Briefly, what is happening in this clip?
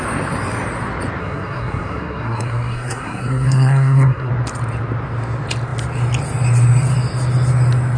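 Street traffic: a vehicle passing.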